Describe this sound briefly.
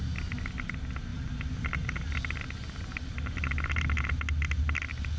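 Motorboat engine running with a steady low rumble, with clusters of quick, sharp ticks over it.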